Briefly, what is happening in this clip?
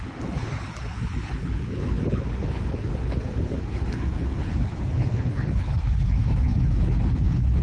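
Wind buffeting the microphone.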